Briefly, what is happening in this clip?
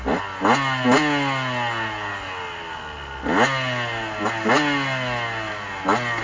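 KTM 125 two-stroke enduro motorcycle engine, heard from on the bike, accelerating hard and revving up through the gears several times in quick succession.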